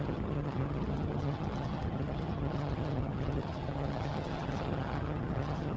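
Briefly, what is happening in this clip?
Steady rush of wind and road noise from a moving car, with wind buffeting the microphone and a deep rumble underneath.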